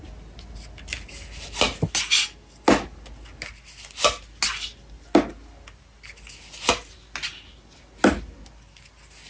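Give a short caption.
Tarot cards handled and dealt onto a hard table.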